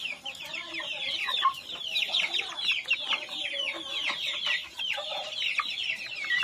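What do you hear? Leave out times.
Young village chickens (ayam kampung) peeping continually, with many short, high, falling peeps overlapping in a dense chatter.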